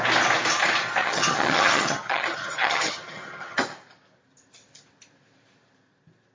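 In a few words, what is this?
ice dispenser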